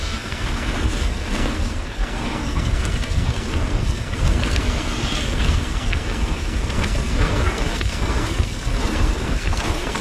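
Wind rushing over an action camera's microphone on a mountain-bike descent, with scattered clicks and rattles from the bike and tyres on the trail.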